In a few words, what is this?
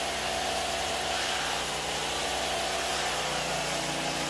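polisher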